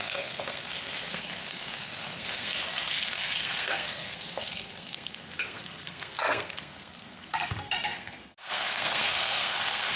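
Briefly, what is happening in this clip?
Pieces of katla fish sizzling as they fry in hot mustard oil in a wok.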